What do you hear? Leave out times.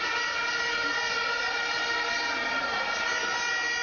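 A loud continuous drone of several steady tones sounding together, like horns held without a break, with a faint voice underneath.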